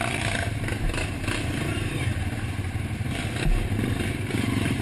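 Trail dirt bike engines running at low revs, with clatter from the bikes on rough ground. A single sharp thump about three and a half seconds in is the loudest sound.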